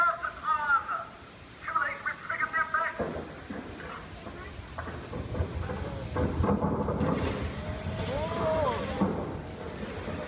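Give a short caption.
Special-effects canyon set on the Studio Tram Tour erupting.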